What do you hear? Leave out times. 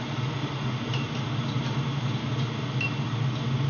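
A teaspoon clinking lightly against a glass sugar jar and a ceramic mug as sugar is spooned in.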